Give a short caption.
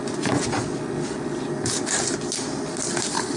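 Hands handling trading cards and the foil wrapper of a sealed Magic: The Gathering booster pack: scattered soft taps and rustles.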